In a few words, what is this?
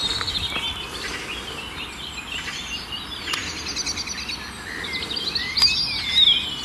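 bird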